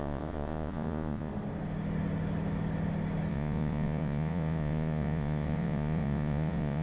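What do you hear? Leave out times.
Allegro light sport aircraft's engine and propeller droning steadily in flight.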